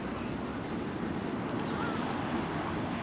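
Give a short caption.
Steady street noise of city traffic, cars running past on a busy road.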